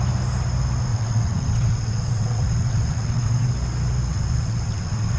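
A steady, unbroken high-pitched insect trill, typical of crickets, over a low steady hum.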